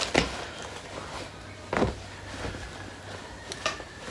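A few brief rustles of a plastic mailer bag and denim being handled, as a new pair of jeans is pulled out of its packaging and held up.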